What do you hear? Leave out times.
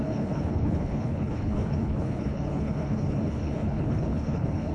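Steady low engine rumble of a vehicle.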